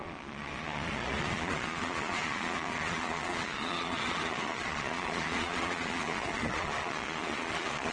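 JR West electric multiple unit running through the station at high speed without stopping. The wheels and air rush past in a steady, loud din that builds about half a second in and holds while the cars go by.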